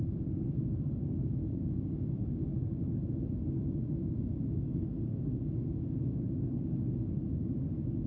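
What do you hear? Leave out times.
Steady low rumble of a Boeing 767-300ER in flight, engine and airflow noise heard inside the cabin from a window seat over the wing.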